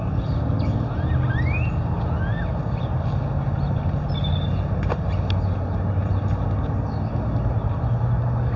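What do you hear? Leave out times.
Steady low rumble of motor-vehicle engine noise.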